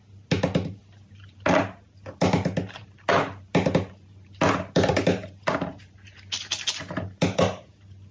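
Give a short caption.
Cardboard smartphone boxes and silicone pop-it fidget toys being handled and set down on a tabletop: irregular thunks, taps and short sliding rustles.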